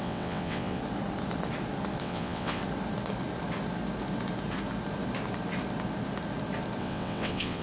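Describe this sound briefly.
Piping bag being squeezed as cream is piped onto pastry: faint crackling and scattered small clicks over a steady low hum.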